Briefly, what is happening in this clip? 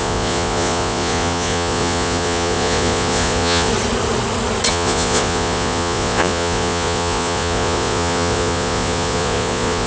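Honeybees humming steadily around an open hive as frames are worked, with a few sharp clicks and knocks of wooden frames being handled. The loudest knock comes a little past the midpoint.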